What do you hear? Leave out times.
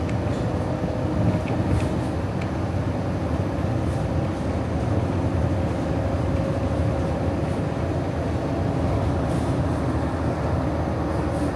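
Walt Disney World monorail running steadily: an even rumble and rush of noise with a held motor whine above it.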